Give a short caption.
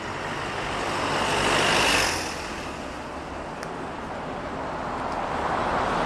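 Street traffic.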